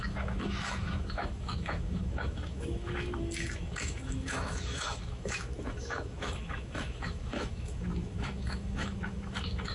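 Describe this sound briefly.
Close-up sounds of a person eating instant ramen noodles: steady small chewing and wet mouth clicks, with a few longer slurps of noodles.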